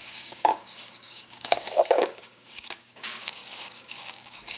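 A stiff, dried papier-mâché egg half of paper towel and glue and a plastic egg mould being handled: crinkling and rustling, with a sharp click just under a second in and a louder cluster of clicks and crackles about two seconds in.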